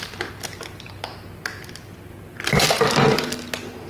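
Clear plastic bag crinkling and rustling in the hands as it is held in a hand-pressed impulse sealer, then a quiet stretch of about two seconds while the arm is held down. A bit past halfway comes a louder burst of crinkling with small clicks as the sealer's arm is let up and the sealed bag is pulled out.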